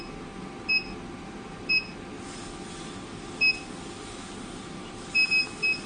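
Touchscreen control panel of a vacuum roller cavitation machine giving one short, high beep per button tap as the vacuum power setting is stepped up and down: a few scattered beeps, then a quick run of about eight near the end. A faint steady hum runs underneath.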